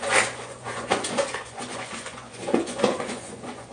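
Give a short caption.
Someone rummaging through art supplies in search of a tube of paint: irregular clicks, knocks and rustles as objects are picked up and moved about.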